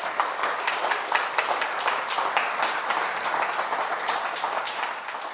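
Audience applauding: many hands clapping together in a dense, even patter that fades out near the end.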